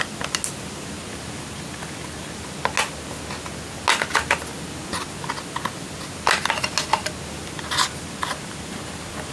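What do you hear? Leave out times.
A plastic tool scraping, tapping and breaking up pressed eyeshadow in a makeup palette.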